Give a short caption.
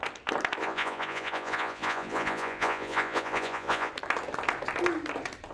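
Audience applauding: a short quiet pause.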